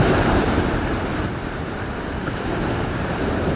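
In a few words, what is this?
ocean waves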